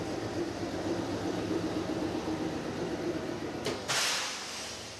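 Narrow-gauge toy train's engine running steadily at the station platform, a low rumble with a steady hum. About four seconds in, a loud hiss cuts in for about a second and then fades.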